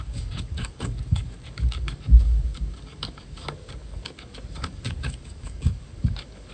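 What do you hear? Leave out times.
A guinea pig chewing a raw orange vegetable chunk: faint, fast crunching clicks from its teeth, with a few soft low thumps.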